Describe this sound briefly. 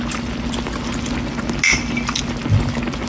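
Beef shank hotpot broth simmering in a pot on a portable gas burner, under a steady low hum, with scattered clicks of chopsticks against the pot.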